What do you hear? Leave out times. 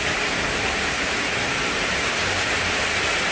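Steady, even rushing hiss throughout.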